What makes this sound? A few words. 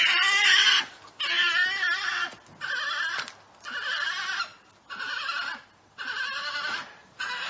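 badger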